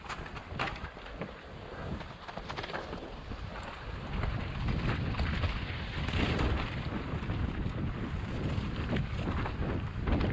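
Wind buffeting a helmet-mounted camera's microphone on a fast mountain bike descent, with the tyres and bike rattling and crunching over loose rock and scree. The wind rumble grows heavier about three and a half seconds in as the speed picks up.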